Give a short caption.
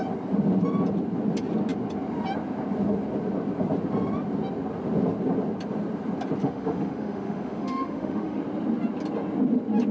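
Steady running noise aboard a Kintetsu 3220 series electric train, a constant rumble with scattered sharp clicks.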